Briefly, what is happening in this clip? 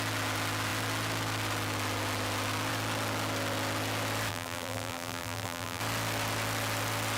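New Holland 3630 tractor's diesel engine, modified with a tuned fuel pump and turbo, running loud and steady at a raised speed while the tractor stands still.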